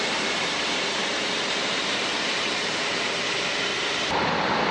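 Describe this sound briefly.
Jet airliner engines running with a steady noise.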